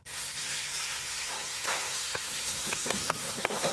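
Food sizzling in a pan on a gas hob as it is stirred, starting a moment in, with a few light clicks in the second half.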